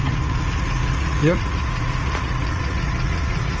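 Porsche Cayman 987's flat-six engine idling steadily, heard from inside the cabin as a low, even rumble.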